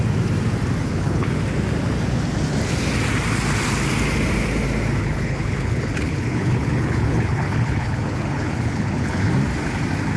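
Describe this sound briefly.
Motor vehicles running through floodwater.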